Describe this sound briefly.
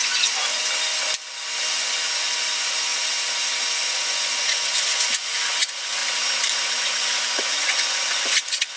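A sock-covered trim iron rubbed over heat-shrink model-airplane covering film.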